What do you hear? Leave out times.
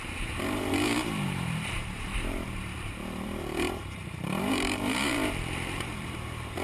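Honda TRX450R sport quad's single-cylinder four-stroke engine revving hard, its pitch climbing and dropping back over and over as the rider accelerates, shifts and backs off around a dirt track, heard from a helmet-mounted camera with rattling from the rough ground.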